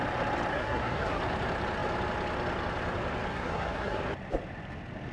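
Kenworth semi truck's diesel engine idling steadily. The sound drops suddenly to a lower level about four seconds in.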